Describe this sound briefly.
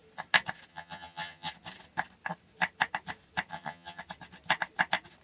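Kitchen knife chopping ginger on a wooden cutting board.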